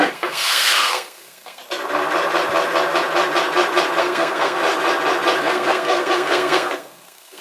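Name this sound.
table saw sled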